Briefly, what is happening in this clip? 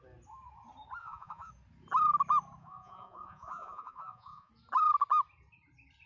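Zebra dove (perkutut) cooing.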